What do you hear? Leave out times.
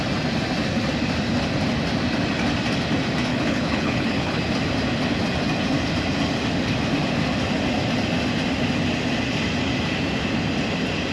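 Freight train cars rolling steadily past close by: a continuous rumble and clatter of steel wheels on the rails.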